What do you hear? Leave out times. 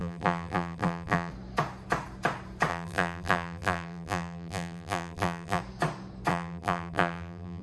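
Knife chopping fresh herbs on a wooden butcher-block board.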